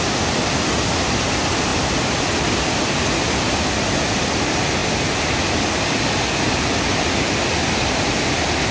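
A wide waterfall pouring over a rock ledge onto rocks and a pool: a steady, even rush of falling water.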